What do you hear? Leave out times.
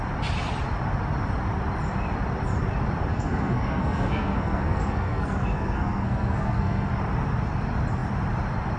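Steady low outdoor background rumble with a faint steady hum.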